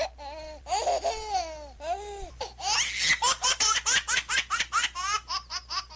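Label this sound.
child laughter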